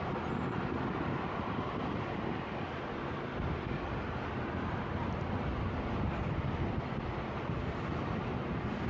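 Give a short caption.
EMD SD80ACe diesel-electric locomotive's 20-cylinder two-stroke engine working hard as a rear helper, pushing a loaded iron-ore train up a steep grade, over the steady rumble of the ore wagons rolling.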